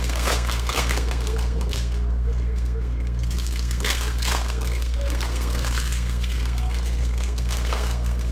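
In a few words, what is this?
cellophane wrapper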